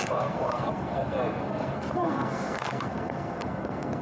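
Wordless whoops and calls from people in a hot-air balloon basket as a skydiver drops away, with a few sharp knocks over a steady background hiss.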